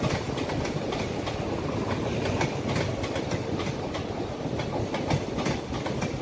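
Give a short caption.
Passenger coaches of an Indian Railways express rolling past, their wheels clattering in a steady clickety-clack over the rail joints.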